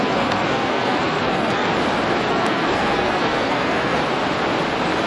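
River rapids rushing over rock ledges: a steady, unbroken wash of whitewater.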